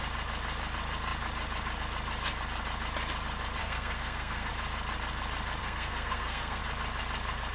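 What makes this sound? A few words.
machine engine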